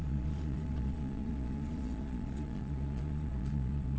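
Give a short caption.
Steady low hum inside a Boeing 787-8 airliner's cabin during pushback, with several steady droning tones from the aircraft's systems.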